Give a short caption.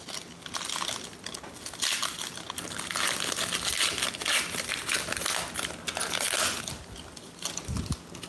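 Foil trading-card pack wrappers crinkling and tearing in the hands as packs are opened, in short, scattered crackles.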